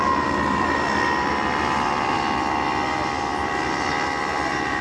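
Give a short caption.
Steady distant engine drone, its pitch sliding slowly up and down.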